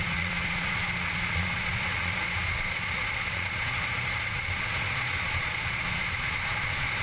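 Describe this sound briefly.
Steady road and engine noise of a car being driven at speed, heard from inside the cabin, with no change in pace.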